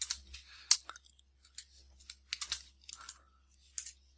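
Computer keyboard keys tapped one by one, about ten light, unevenly spaced clicks, as a short word is typed.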